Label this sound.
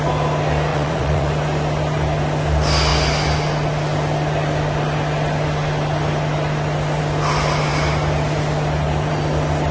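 breathing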